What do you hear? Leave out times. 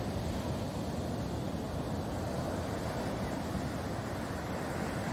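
Ocean surf breaking and washing up a sandy beach.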